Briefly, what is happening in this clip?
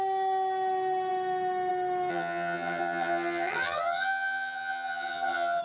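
A fire engine's Federal Q mechanical siren.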